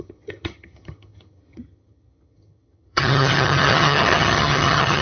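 Kenwood countertop blender switched on and running at full speed, blending pineapple chunks, mint and water for lassi. A few light clicks from the lid being fitted come first, then the motor starts suddenly about two and a half seconds in and runs loud and steady.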